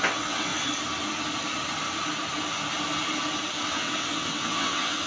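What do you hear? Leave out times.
A large vertical band saw running, its blade hissing steadily through sonokeling (Indian rosewood) logs as they are ripped lengthwise, over a low hum.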